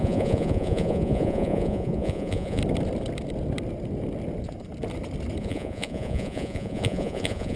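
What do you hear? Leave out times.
Mountain bike riding fast down a rough dirt trail: a continuous rumble of tyres and wind on the camera microphone, with frequent rattling clicks from the bike over bumps.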